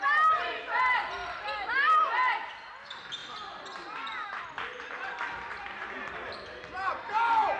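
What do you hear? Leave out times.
A basketball being dribbled on a sports-hall floor.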